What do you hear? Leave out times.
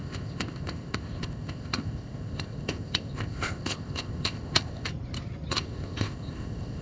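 A hand tool scraping and striking the ground as grass is cleared from a patch of soil.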